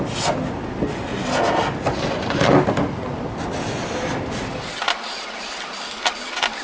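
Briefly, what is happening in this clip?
Marker pen drawing on paper.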